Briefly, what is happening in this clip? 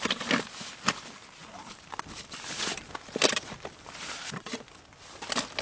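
Nylon stuff sack rustling and metal pots of a Trangia cook set knocking together as the set is pulled out and unpacked, an irregular run of short rustles and clinks.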